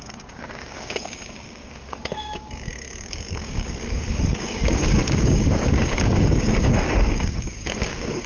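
Mountain bike riding fast down a dirt trail, heard from a handlebar-mounted camera: tyres rolling over packed dirt, with clicks and rattles from the bike and a low rumble that builds, is loudest a little past the middle, then eases off near the end.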